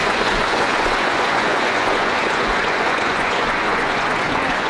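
Audience applauding, starting abruptly and holding steady.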